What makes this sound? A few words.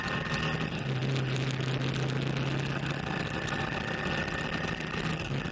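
motorcycle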